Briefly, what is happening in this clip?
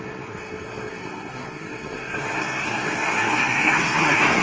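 A convoy of heavy military trucks driving past one after another, engines running and tyres on the road.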